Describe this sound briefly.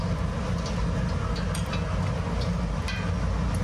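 A metal spoon stirring thick batter in a glass bowl, with scattered light clicks and scrapes, over a steady low rumble.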